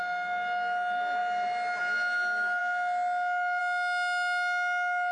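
Outdoor civil-defense warning siren sounding a steady, unwavering tone, its routine first-Saturday-of-the-month sounding.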